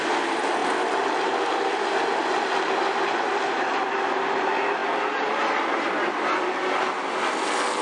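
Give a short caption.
A pack of late model stock car V8 engines at racing speed around a short oval track. The pitch rises and falls as cars pass and lift through the turns.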